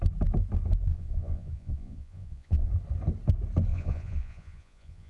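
Canoe paddling: the paddle blade splashing in the water beside the hull, with sharp knocks in a cluster near the start and again about halfway, over a steady low rumble.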